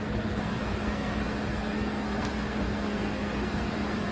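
Steady mechanical drone with a constant low hum, from the diesel power unit of the heavy-haul self-propelled modular transporter carrying the ship onto the barge.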